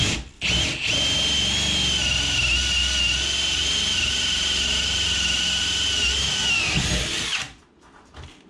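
Cordless drill spinning a hole saw through the wood of a house wall, with a steady high whine. A couple of short bursts are followed by one long run of about seven seconds that slows slightly and then stops abruptly.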